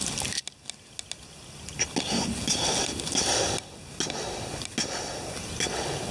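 Outdoor background hiss with sharp ticks about once a second.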